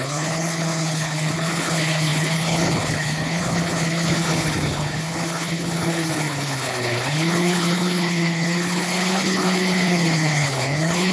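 Chainsaw running at high speed while cutting into thick lake ice. Its pitch sags and recovers about four times as the bar bogs down in the cut, and it drops away shortly before the end.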